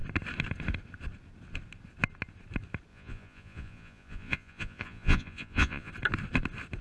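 A horse moving briskly over grass, heard from the saddle: hoofbeats thudding and the saddle and bridle rattling with each stride, as a run of irregular knocks, several a second.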